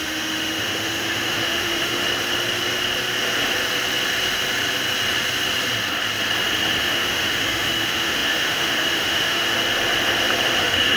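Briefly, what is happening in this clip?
Suzuki GSR750's inline-four engine running under way, its note climbing slowly in two long stretches as the bike gathers speed, over steady wind noise.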